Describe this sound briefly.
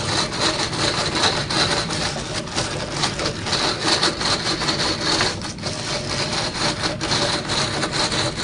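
Hand-cranked 3D-printed plastic ball screw running: the metal balls click and clatter steadily through the printed nut as it travels along the screw.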